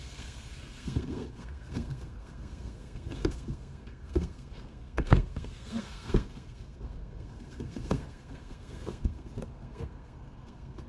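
Fabric being handled and packed back into a box: rustling with scattered soft thumps and knocks, the loudest about five seconds in.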